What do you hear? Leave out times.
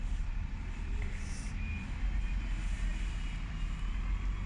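Double-decker buses moving slowly around a bus station yard: a steady low engine rumble.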